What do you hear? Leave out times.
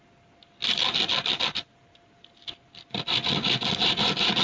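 Fingers crushing and rubbing a homemade naphthalene (mothball) piece into powder against a board: a few light clicks as pieces are handled.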